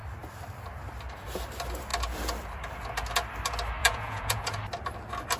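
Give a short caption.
Oil pan drain plug being loosened and unscrewed by hand, with a few sharp metal clicks and light handling noise over a steady low hum.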